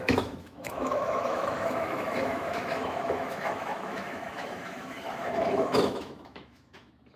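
Chest freezer pushed across a concrete floor on its small casters: a few knocks as it starts moving, then a steady rolling rumble for about five seconds that dies away about six seconds in.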